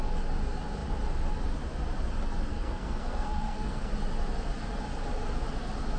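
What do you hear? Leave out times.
Steady low rumble and hum of a stationary passenger train coach, its air conditioning and idling machinery running, with a faint steady whine that comes and goes.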